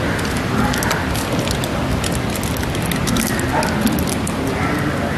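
Aluminium foil crinkling faintly as it is rolled tightly around a matchstick, a few scattered soft crackles over a steady background hiss.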